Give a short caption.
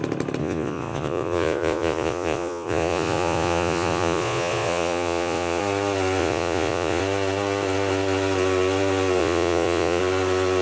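Vintage Danarm DDA110 two-stroke chainsaw, just brought back to running, cutting through a large log.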